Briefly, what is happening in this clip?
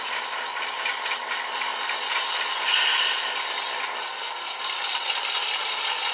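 Irish 121 class diesel engine sound from a LokSound 5 sound decoder, played through the small speaker of a model locomotive under way, thin with no bass, over the rattle of the model running on track.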